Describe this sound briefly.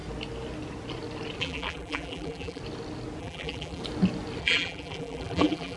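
Close-miked eating sounds: soft wet chewing and mouth smacks on a forkful of coleslaw.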